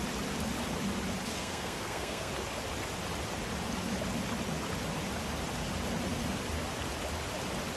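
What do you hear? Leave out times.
Steady rush of creek water running over rocks, an even noise that neither rises nor falls.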